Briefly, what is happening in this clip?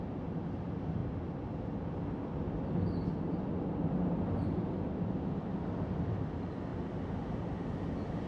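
Steady low rumble of outdoor background noise.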